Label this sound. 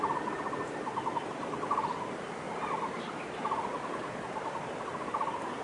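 bird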